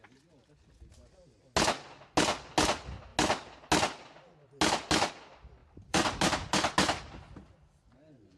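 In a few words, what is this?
pistol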